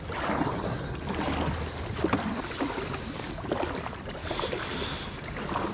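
Kayak paddle strokes: a double-bladed paddle dipping into calm water again and again, with small splashes and water rushing along the hull.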